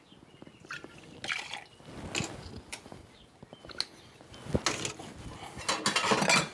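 Cognac poured from a bottle into a metal jigger and tipped into a stainless steel shaker tin, with small sharp clinks of glass and metal as the bottle and jigger are handled and set down on the bar. A louder clatter comes near the end.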